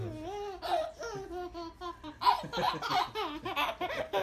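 Baby laughing in a run of short, high-pitched bursts that rise and fall, tickled by a dog licking its toes.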